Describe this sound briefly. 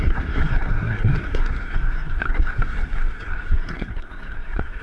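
Mountain bike riding, heard from a handlebar- or chest-mounted camera: wind buffeting the microphone and rumble from the tyres and frame, with surges of louder low rumble and scattered sharp rattles and knocks over bumps.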